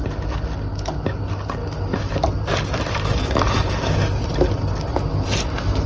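Cubes of stale bread dropped by hand into a pot of tomato soup and shifted on a wooden plate: faint, scattered soft taps, plops and rustles.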